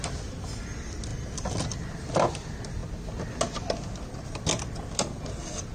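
A handful of sharp plastic clicks and knocks from hands handling wire connectors and the plastic housing of a split AC indoor unit, the loudest about two seconds in.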